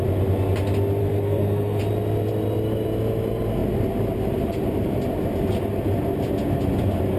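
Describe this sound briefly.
BMW M3 GT4's V8 engine at racing speed, heard from inside the cabin.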